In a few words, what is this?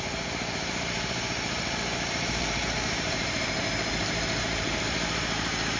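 boat engine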